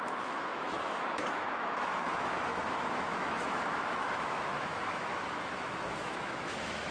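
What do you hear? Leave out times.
Steady street and traffic noise.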